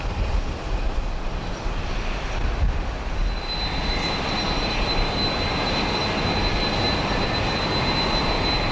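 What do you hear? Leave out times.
Jet airliner's engines running over a low rumble.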